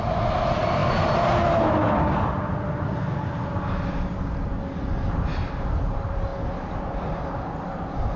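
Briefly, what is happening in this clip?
Motor vehicles passing on the road.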